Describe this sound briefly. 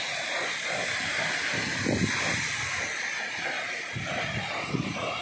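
Steady rushing of a waterfall pouring down a rock face into a rocky pool, with brief low rumbles now and then.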